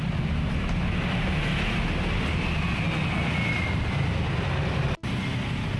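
Street traffic passing, with a steady low rumble and a faint whine from a passing vehicle that falls slightly in pitch around the middle. The sound drops out for an instant about four and a half seconds in.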